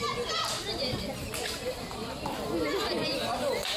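Young voices of girls' field hockey players and onlookers calling out and chattering, with no clear words. A few sharp clicks come in between.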